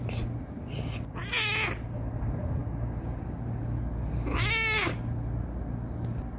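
Persian cat meowing twice: two short calls that rise and fall in pitch, the second louder, over a low steady rumble.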